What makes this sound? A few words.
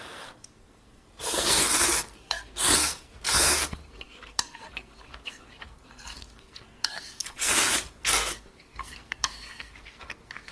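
slurping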